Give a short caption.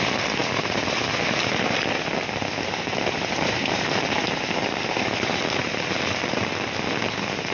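Heavy rain pouring down steadily, a dense patter of drops hitting surfaces.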